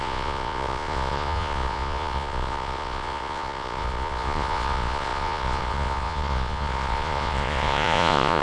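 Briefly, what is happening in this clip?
Riding noise of a time-trial bicycle at about 22 mph: wind rushing over the camera microphone and tyre hum on the road, with a steady high whine throughout.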